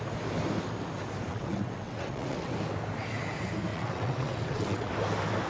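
Ocean surf washing onto a beach, a steady rushing noise.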